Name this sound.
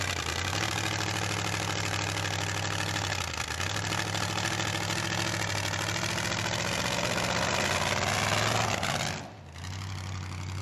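car engine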